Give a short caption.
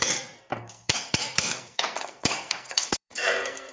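Club hammer striking a steel chisel to break out a stone window sill.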